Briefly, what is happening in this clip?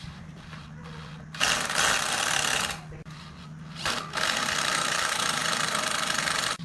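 A nail gun firing several quick shots into pine boards.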